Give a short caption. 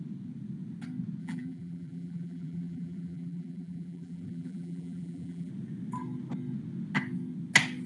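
Steady low background hum with scattered sharp clicks or taps.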